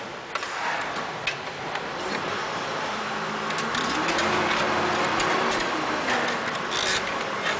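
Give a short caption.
Thick steel binding wire being twisted tight with pliers, with scraping and many sharp metallic clicks and ticks.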